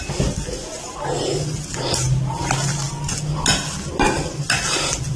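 Metal potato masher mashing boiled potatoes in a glass bowl, with soft squashing and several sharp clinks as the masher strikes the bowl.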